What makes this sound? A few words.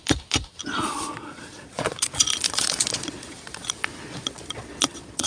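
hammer and chisel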